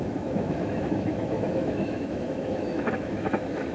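Double-stack intermodal freight train rolling past, its wheels on the rails giving a steady rumble.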